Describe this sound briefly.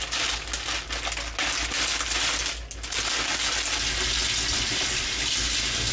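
Kitchen faucet running in several bursts into a stainless steel sink, water splashing as food is rinsed under it, with a few clinks and knocks between.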